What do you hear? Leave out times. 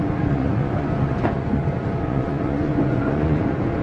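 JR 117 series electric train heard from inside the car while running at speed: the loud, steady whine of its MT54 traction motors over the rumble of wheels on rail, with a few scattered clicks.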